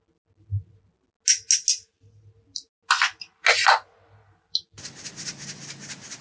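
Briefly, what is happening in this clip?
Slime being worked by hand, with short bursts of quick crackling pops and faint scraping or rustling between them.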